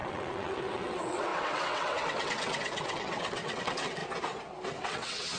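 Armored military truck driving fast with its engine running, then braking hard from about one and a half seconds in, its tyres skidding on the pavement with a rapid chatter.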